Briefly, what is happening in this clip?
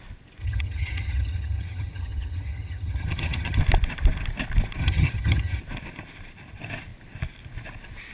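Mountain bike rolling down a gravel trail.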